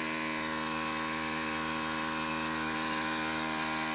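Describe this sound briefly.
Minibike's small air-cooled engine idling steadily at a constant speed.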